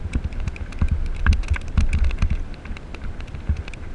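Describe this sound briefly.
Mountain bike descending a loose gravel trail: a constant clatter of rapid clicks and rattles as the bike and its camera mount shake over the stones, with tyres crunching and a low wind rumble on the microphone.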